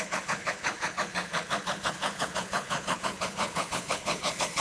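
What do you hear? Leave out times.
Ivatt Class 2MT 2-6-2 tank steam locomotive No. 41312 approaching with a train, its exhaust chuffing in a fast, even rhythm that grows steadily louder.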